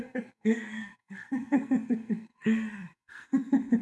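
A man laughing: quick runs of short voiced bursts broken by gasping in-breaths.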